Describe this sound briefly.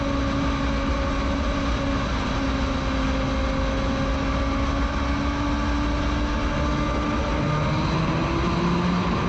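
2017 Honda CBR1000RR SP1's inline-four engine running at high speed under heavy wind noise. It holds a steady note.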